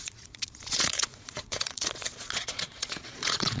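Wax-paper wrapper of a 1987 Topps baseball card pack being torn open and crinkled by hand, in sharp irregular crackles that are loudest about a second in and again at two seconds.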